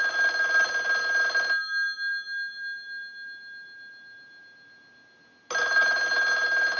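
Western Electric 500 rotary desk telephone's repaired bell ringing on a test ring cycle. A fast metallic ring lasts about two seconds and dies away. After a pause of about four seconds it rings again near the end.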